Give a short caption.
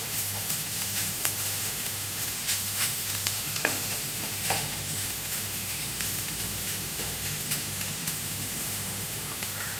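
Onions, chilies and anchovies sizzling in a non-stick wok while a wooden spatula stirs them, with scattered clicks and scrapes of the spatula against the pan. A steady low hum runs underneath.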